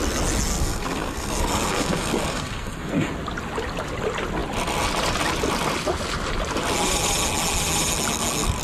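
Steady rush of river water with wind noise on the microphone, and small scattered clicks; a brighter hiss swells for about two seconds near the end.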